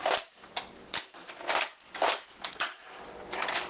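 Modified Nerf Longshot spring blaster, fitted with a custom brass breech and a K26 replacement spring, being cocked and fired in quick succession. It makes a string of sharp clacks and pops about every half second, some in close pairs.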